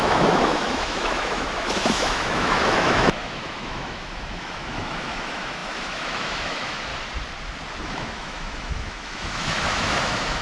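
Small sea waves washing onto a sandy shore, with wind on the microphone. The sound drops suddenly to a quieter wash about three seconds in.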